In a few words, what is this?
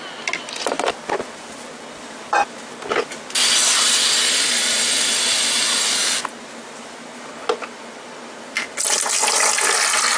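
pouring water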